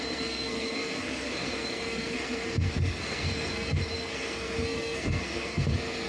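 Vacuum cleaner running steadily with a constant hum. From about two and a half seconds in come several soft low thumps as hands press silicone fidget toys into a towel on the floor.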